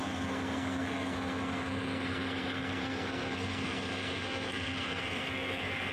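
A steady motor hum with one constant low tone, unchanging throughout.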